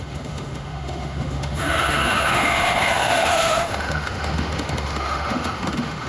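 Miniature steam locomotive running past close by, with a loud burst of steam hiss about one and a half seconds in that lasts about two seconds and stops suddenly, over a steady low rumble.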